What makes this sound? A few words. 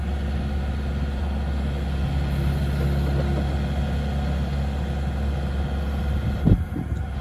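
excavator engine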